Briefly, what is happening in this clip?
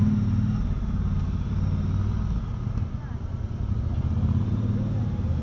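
Busy street ambience: a steady low rumble of traffic.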